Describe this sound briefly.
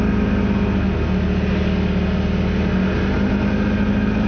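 Polaris General XP4 UTV's twin-cylinder engine running steadily under way.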